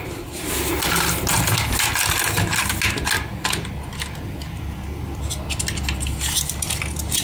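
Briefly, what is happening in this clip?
Hard plastic parts of a toy being handled and pried apart.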